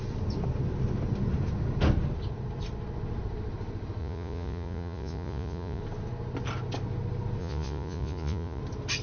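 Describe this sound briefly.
Inside a Toyama Chihō Railway 10020 series electric train (ex-Eidan 3000 series running gear) as it comes to a stop at a station.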